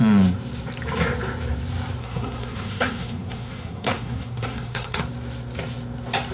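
Light clicks, knocks and rattles of a folding table and dishes being cleared away, scattered irregularly over a steady low hum. About a third of half a second in there is a short, louder sound that falls in pitch, the loudest moment.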